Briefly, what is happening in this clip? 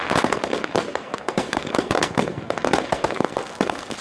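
Fireworks batteries firing in a dense barrage: rapid bangs and crackling breaks throughout.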